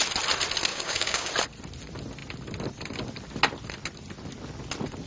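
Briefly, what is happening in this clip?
Wood fire burning and crackling in the firebox of a wood-fired climbing kiln (noborigama) during a high-temperature firing.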